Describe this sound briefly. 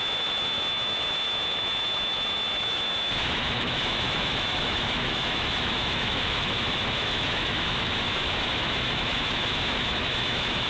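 Loud, steady rushing hiss with a thin high whine throughout, from the FPV model plane's onboard audio in flight.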